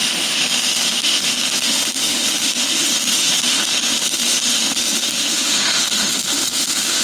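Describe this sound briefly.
Stick welding arc from a Migatronic Focus Stick 160 E PFC welder with 2 mm OK 48 (7018) electrodes, welding a steel tab.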